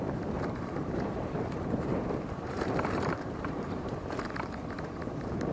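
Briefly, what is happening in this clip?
Wind buffeting the microphone of a rider on a hardtail mountain bike on a trail ride, a steady rough rush.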